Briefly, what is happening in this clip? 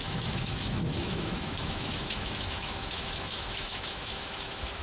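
Heavy rain pouring steadily onto a tiled patio and lawn.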